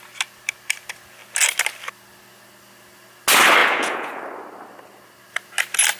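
Clicks of a .223 rifle being handled and readied, then a single shot of a 55-grain full metal jacket round about three and a half seconds in, the loudest sound here, ringing out and fading over about a second and a half, followed by more clicks of the rifle as it is lowered.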